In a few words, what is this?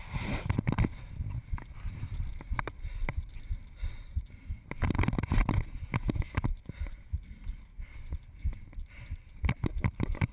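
footsteps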